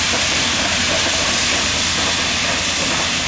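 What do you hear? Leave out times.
Steam locomotive, the 2-6-6-2 Mallet C&O 1309, working past with its passenger train: a steady, noisy rush of steam and running gear that fades slowly as the train pulls away.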